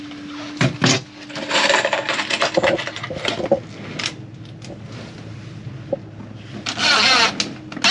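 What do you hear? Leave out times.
A DeWalt cordless drill-driver driving screws into a wooden stringer.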